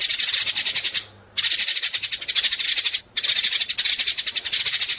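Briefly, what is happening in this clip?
House sparrows chirping.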